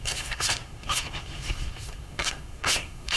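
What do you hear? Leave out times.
A deck of tarot cards being shuffled by hand: a quick, irregular run of soft card clicks and slaps as the cards fall against each other.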